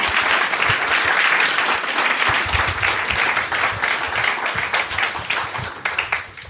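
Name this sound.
applause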